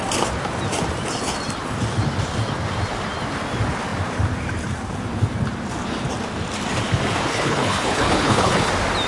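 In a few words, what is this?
wind and surf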